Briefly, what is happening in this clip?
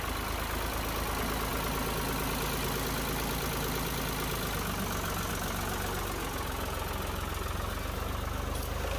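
Ford 4610 tractor's three-cylinder diesel engine running steadily and loudly while it pulls a disc plough through wet field soil.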